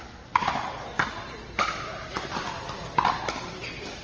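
Pickleball rally: paddles striking the hard plastic ball, a series of sharp pocks spaced about half a second to a second apart, each ringing in a large hard-walled hall.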